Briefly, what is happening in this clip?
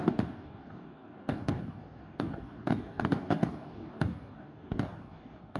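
Fireworks display going off.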